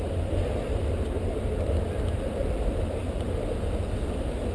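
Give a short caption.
Steady low outdoor rumble.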